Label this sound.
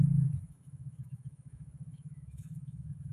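engine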